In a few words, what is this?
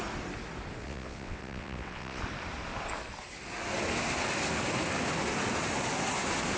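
ocean waves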